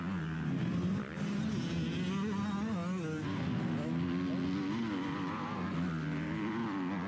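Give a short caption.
Several motocross bikes' engines revving hard through a corner, overlapping and rising and falling in pitch as riders accelerate and shift, with no break.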